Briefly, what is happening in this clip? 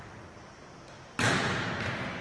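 Volleyballs being struck and passed in a gymnasium: a couple of light hits early.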